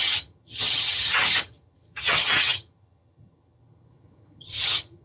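Scent sprayed into the air in four hissing bursts, the second the longest.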